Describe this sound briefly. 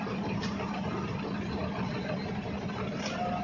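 Steady low drone of a car ferry's diesel engines running as the ship manoeuvres, heard across open water.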